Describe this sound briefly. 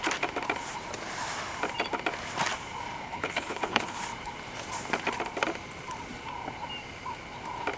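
Dry twigs and leaf litter crackling and snapping in irregular clusters as African elephants move and feed under a tree. Behind it runs a steady, slightly wavering high tone.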